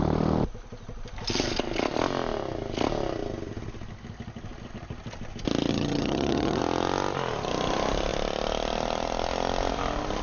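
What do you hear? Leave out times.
Honda Chaly minibike with a star-shaped exhaust pipe being ridden, its small engine note repeatedly rising and falling as it revs up and eases off.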